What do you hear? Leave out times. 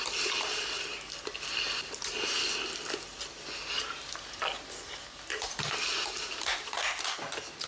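Cutlery and dishes clinking and scraping at a meal, with many short clicks and knocks scattered through.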